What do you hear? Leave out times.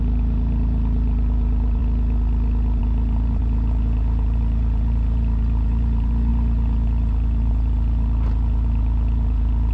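BMW 128i's 3.0-litre straight-six.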